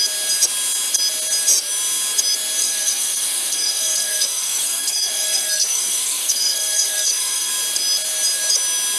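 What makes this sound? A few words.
CNC router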